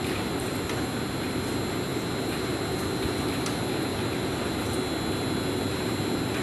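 Steady hum and hiss of a Seibu 10000 series electric train standing still, its on-board equipment running, with faint steady high-pitched whines and a few light clicks.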